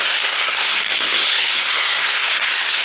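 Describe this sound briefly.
Rain falling on lake water, a steady hiss.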